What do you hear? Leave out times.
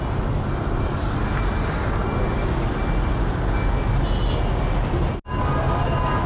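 Street traffic passing close by, motorbikes and cars, as a steady noise heavy in the low end.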